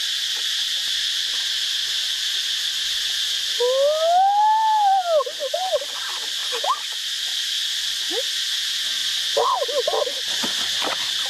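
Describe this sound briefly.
Forest stream ambience.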